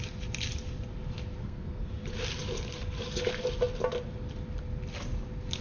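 Fresh spinach leaves rustling and crinkling as handfuls are grabbed from a stainless steel bowl and pushed into a Thermomix TM6 mixing bowl, in several short bursts.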